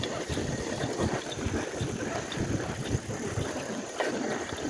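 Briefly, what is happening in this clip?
Wind rushing over the microphone, mixed with the rolling rumble of bicycle tyres on asphalt; the tyres have barely any air in them.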